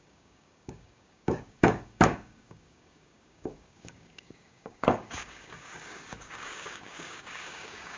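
A small hammer tapping side dot markers into drilled holes along the edge of a guitar neck: about six sharp taps in the first five seconds, the loudest around two seconds in. Then a cloth rubs steadily along the neck as it is wiped down.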